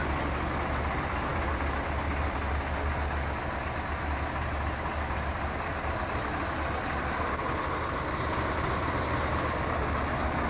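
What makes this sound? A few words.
truck engine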